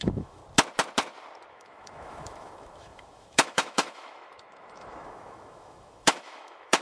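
Glock 19X 9mm pistol fired in quick strings: three rapid shots about a second in, three more about halfway through, then two near the end.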